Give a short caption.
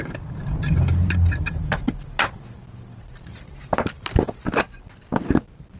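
Clicks, knocks and scrapes of a guitar effects pedal being reassembled by hand: the back plate is fitted to the enclosure and its screws are driven in with a screwdriver, heard as two stretches of fast rasping, with a few sharp knocks as the metal box is set down and handled.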